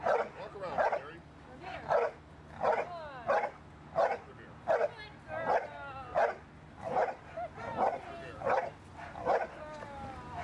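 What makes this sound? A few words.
dog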